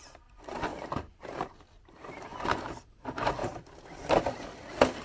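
Element RC Enduro Trailrunner 1/10 scale crawler tipping over onto its roof on rock, with irregular knocks and scrapes of body and tires against stone, a sharp knock about four and a half seconds in, and its small electric motor whirring in short bursts.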